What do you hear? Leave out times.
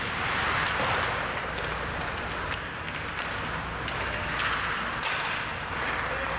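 Ice hockey play: skate blades scraping and hissing on the ice, with a few sharp clacks of sticks and puck at intervals.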